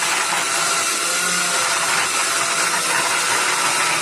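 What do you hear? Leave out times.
Countertop blender motor running steadily with a constant whine, churning a thick cake batter while flour is spooned into it.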